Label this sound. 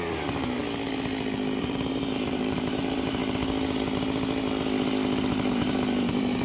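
chainsaw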